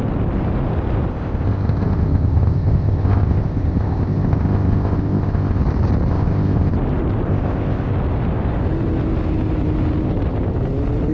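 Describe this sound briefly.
A vehicle engine running at a steady speed under wind noise on the microphone, its pitch dipping and rising briefly a few times.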